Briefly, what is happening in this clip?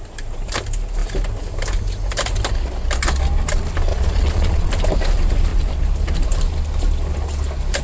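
Vauxhall Frontera 2.0 Sport driving off-road, heard from inside the cabin: a steady low engine and drivetrain rumble, with frequent sharp knocks and rattles as it bounces over rough, stony ground.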